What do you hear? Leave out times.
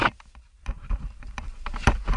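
Irregular scraping, rustling and knocking of a caver's body and gear against rock while squeezing through a tight cave passage.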